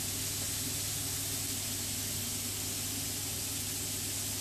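Kitchen extractor fan running with a steady hum, over the even hiss of frying: pork fillets sizzling in frying pans and chips bubbling in a deep fat fryer.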